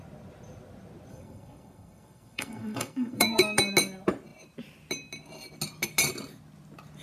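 A drinking glass clinking against other glassware or cutlery: a quick run of sharp clinks with a brief bright ring, starting about two seconds in and stopping about a second before the end.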